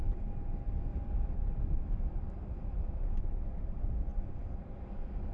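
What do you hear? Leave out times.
Beechcraft King Air twin turboprop engines running as the plane rolls along the runway, with strong gusty wind buffeting the microphone in uneven low rumbles.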